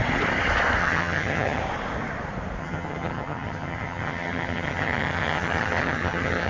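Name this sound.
wind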